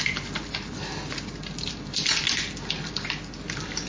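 Wet hands rubbing a bar of castile soap to work up a lather, making soft, short squelching strokes. The strokes come in a few brief bunches, the busiest about two seconds in.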